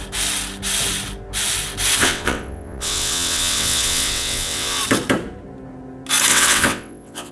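Handheld electric screwdriver driving screws into a metal fan bracket: several short runs in quick succession, one longer steady run in the middle, two sharp clicks about five seconds in, and a last short run near the end.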